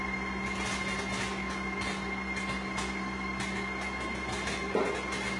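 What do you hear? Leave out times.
LD60 colour sorter for fresh leafy vegetables running: a steady machine hum with a thin high whine, overlaid by quick irregular clicks and puffs typical of a colour sorter's air ejectors rejecting pieces.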